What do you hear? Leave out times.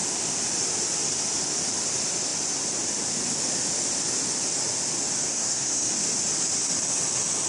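Swollen, muddy river in flood rushing over and around rocks, a steady loud sound of turbulent water.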